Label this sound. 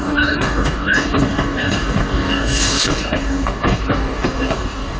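passenger train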